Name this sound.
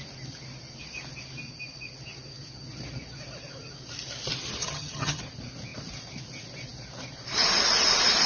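insects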